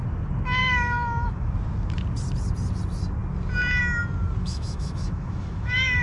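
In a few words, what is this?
kitten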